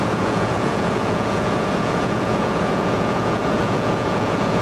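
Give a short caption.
Cabin noise of a Cessna 172N Skyhawk on final approach: its Lycoming O-320 four-cylinder engine and propeller running steadily under a rush of air.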